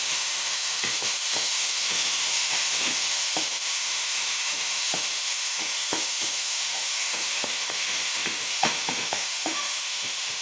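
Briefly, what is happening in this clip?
Onion and tomato masala sizzling in hot oil in a non-stick pan while a wooden spatula stirs and scrapes through it, with many short scrapes and taps.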